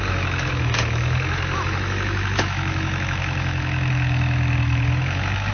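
Truck-mounted forklift's engine running steadily, a little louder around four to five seconds in. There is a sharp click about a second in and another a second and a half later.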